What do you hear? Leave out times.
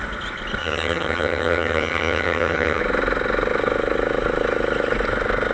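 Go-kart engine running steadily under throttle, heard on board at racing speed.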